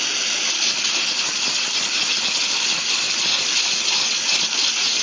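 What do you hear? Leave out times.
Water jet cutter's high-pressure jet cutting through 20 mm Corten steel plate: a loud, steady high-pitched hiss.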